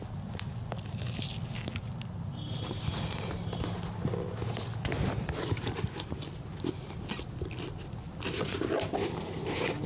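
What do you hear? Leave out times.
A worn leather shoe being handled and worked with a cobbler's awl: scattered small clicks, scratches and rustles.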